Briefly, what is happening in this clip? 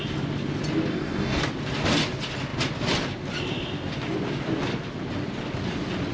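Old city bus heard from inside the cabin: steady engine and road rumble, with the body rattling and clattering.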